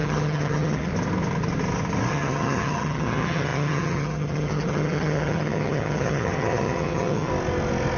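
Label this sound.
motor scooter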